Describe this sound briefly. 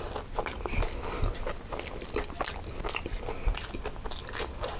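A person biting and chewing crisp, crunchy food, with many irregular sharp crunches one after another.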